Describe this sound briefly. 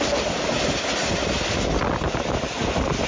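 Passenger train running at speed: a steady rumble of the coach with the wheels clattering over the rail joints.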